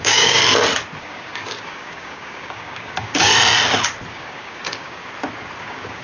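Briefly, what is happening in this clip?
Cordless driver running in five short bursts as it backs screws out of a plastic housing panel. The last burst is the longest, with the motor's whine swelling and falling.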